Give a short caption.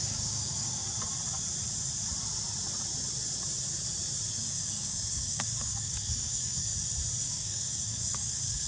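Steady high-pitched drone of insects with a low rumble underneath and a few faint ticks.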